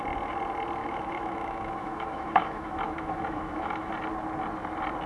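Steady mechanical hum with several held tones, from the moving vehicle carrying the camera, with one sharp click about two and a half seconds in.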